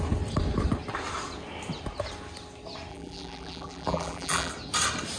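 Baby African elephant drinking milk formula from a hand-held bottle: faint sucking with a few sharp clicks about half a second in and two short louder bursts of sound around four and a half seconds in.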